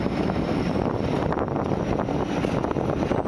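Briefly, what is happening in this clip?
English Electric Class 40 diesel locomotive accelerating a passenger train, heard from a coach window: its 16-cylinder engine's steady rumble with the high turbocharger whistle rising slowly in pitch, over wheel and wind noise.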